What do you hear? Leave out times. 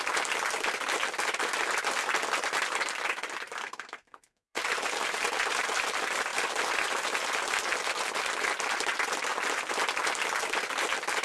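Dense, steady applause, the sound of many hands clapping at once.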